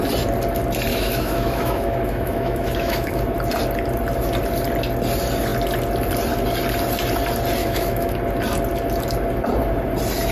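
Wooden spoon stirring penne with melted feta and tomatoes in a ceramic baking dish: soft wet squishing, with a few light knocks of the spoon against the dish, the sharpest about nine and a half seconds in. A faint steady hum runs underneath.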